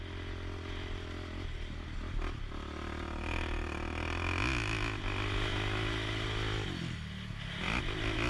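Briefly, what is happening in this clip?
Quad (ATV) engine under way over a dirt track, heard from the rider's helmet.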